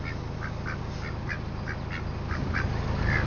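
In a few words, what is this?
duck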